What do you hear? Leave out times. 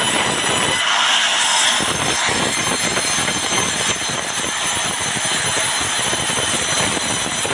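Sawmill band saw running and cutting lengthwise through a large, very hard, dry bengkirai (yellow balau) timber: a steady high-pitched whine over dense grinding noise that keeps on without a break.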